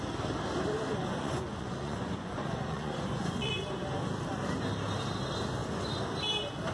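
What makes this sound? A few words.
traffic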